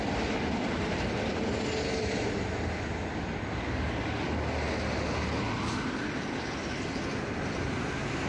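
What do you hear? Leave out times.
Street traffic: cars driving past on a city road, a steady wash of tyre and engine noise.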